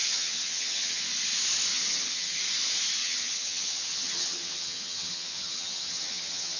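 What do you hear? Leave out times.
A pressurized spray hissing steadily, rising and falling in strength, as water or wax is sprayed in a car wash bay.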